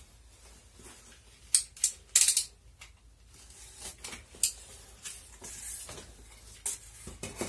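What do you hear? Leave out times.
Workshop handling noises: a rubber hose and a plastic snap-off utility knife being picked up and moved about on cardboard.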